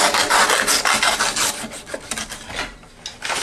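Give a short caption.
Snap-off utility knife blade slicing and scraping along a wooden edge as it trims off excess paper lining.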